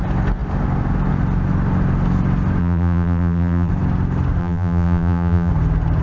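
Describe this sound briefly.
Car engine and tyre noise while cruising on a freeway: a steady, loud low drone whose engine note shifts in pitch a few times as speed and load change.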